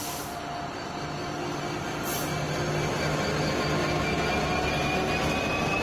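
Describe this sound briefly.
A Class 66 diesel freight locomotive approaches and passes.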